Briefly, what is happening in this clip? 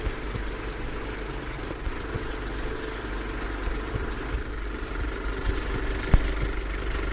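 Steady low mechanical running noise with hiss and a few faint clicks.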